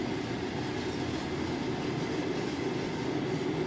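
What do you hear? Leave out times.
Russian Railways passenger coaches rolling slowly along the station track, wheels clattering on the rails, the sound growing steadily louder.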